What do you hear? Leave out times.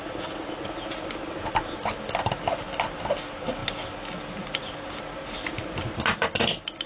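Small clicks and taps of a hand-sized 3D-printed resin model being handled and squeezed.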